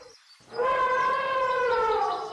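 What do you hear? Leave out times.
Elephant trumpeting: a run of loud, horn-like calls with pauses between them.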